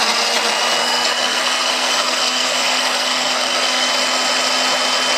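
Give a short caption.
Electric countertop jug blender running at full speed, blending milk, banana and carob syrup into a smoothie: a loud, steady whir with a steady motor whine.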